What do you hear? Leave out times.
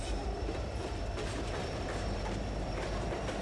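Norfolk Southern track geometry train passing close by.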